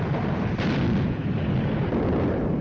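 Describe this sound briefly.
Battery of heavy anti-aircraft guns firing a barrage.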